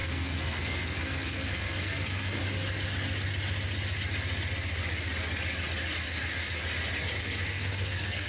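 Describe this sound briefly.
Amtrak Pacific Surfliner train going by: the diesel locomotive's engine runs with a steady low hum and drone.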